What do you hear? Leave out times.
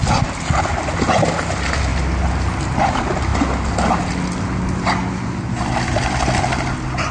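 An American Staffordshire terrier swimming in a shallow river: water splashing and sloshing around it, mixed with the dog's own noises.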